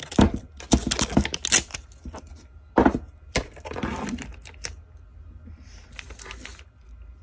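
Clear tape being pulled off a handheld tape dispenser and torn on its cutter: a run of crackles and clicks, a sharp snap about three seconds in, then a short rustle as the tape is pressed onto paper.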